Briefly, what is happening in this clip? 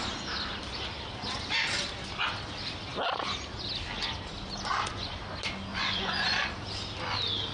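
Large parrot squawking.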